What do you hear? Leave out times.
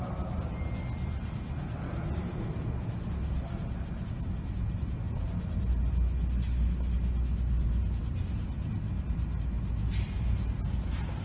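Fabric rubbing and scraping against a handheld phone's microphone while walking, over a steady low rumble, with a few sharp clicks.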